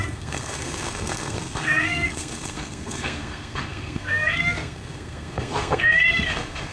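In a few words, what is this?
cat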